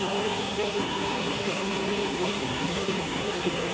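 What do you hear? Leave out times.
Eurocopter EC120 Colibri's turboshaft engine and rotor running on the ground, heard from inside the cabin: a steady rushing whine whose tones rise slowly in pitch as the engine and rotor spool up before takeoff.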